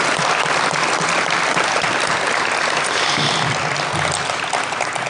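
Audience applauding, with many separate claps, dying away gradually toward the end.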